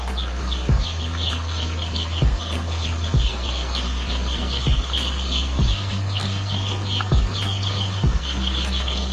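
Birds chirping nonstop: many short, high, falling chirps overlapping, over a low hum with faint clicks.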